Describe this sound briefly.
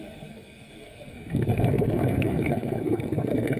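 Scuba regulator exhaust bubbles heard underwater.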